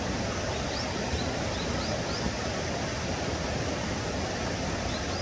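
Steady rushing of stream water, with a few faint, short, high rising chirps about half a second in and again near the end.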